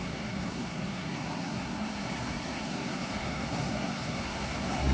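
Small rice combine harvester's engine running steadily as the machine crawls through deep, soft mud, bogging down under its load of rice sacks. About five seconds in there is a brief, loud low thump.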